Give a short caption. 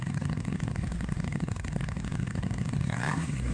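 Harley-Davidson Street 750 V-twin idling through an aftermarket SS Moto slip-on exhaust, with several short throttle blips that rise in pitch and fall back to idle.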